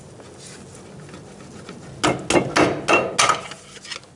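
A quick run of sharp metal clinks and knocks, about six in just over a second, starting about halfway through, then a couple of faint ticks. Steel tools and suspension hardware being handled.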